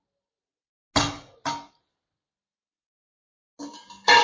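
Stainless steel bowl and spatula clanging against a stainless steel kadhai as boiled gunda fruits are tipped in: two clanks about a second in, then a cluster of knocks near the end, the loudest ringing briefly.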